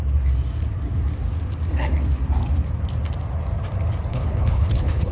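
Dogs moving about on a wood-chip ground, with scattered crunches and clicks, more of them in the second half, over a steady low rumble.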